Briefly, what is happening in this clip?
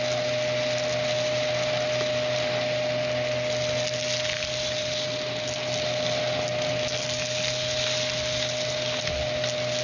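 Vacuum cleaner running steadily with a constant high whine over a low motor hum.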